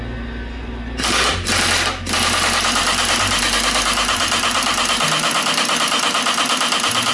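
Large truck-size pneumatic impact wrench hammering on a nut on an excavator's hydraulic cylinder rod: two short bursts about a second in, then a long run of rapid hammering that cuts off suddenly near the end.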